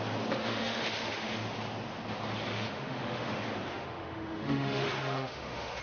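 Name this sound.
race truck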